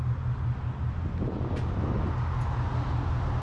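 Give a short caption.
2021 Mustang GT's 5.0 L V8 running steadily with a low rumble and no revving.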